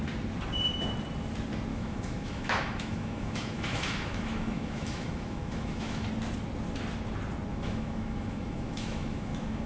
Cantoblanco Universidad, Madrid, España - Reading room
I chose a table in the middle of the room and sit down. I put the microphone at the
middle of the table. There are not many people. At the next desk someone takes out a
notebook from his backpack and puts it on the table. The dragging
of a chair far can be heard from where I am. Sound of steps in the stairs that heads to the second
floor. Someone sneezes. It is heard the typing on the laptops. More steps. Murmurs.
Moving things on the tables. The zip of a backpack while it's opened. Beeps of returning a
book.
Recorded with a Zoom H4n.